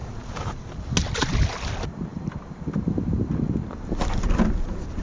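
Wind buffeting the microphone, a loud irregular low rumble, with a few sharp clicks and knocks about a second in and again near the end.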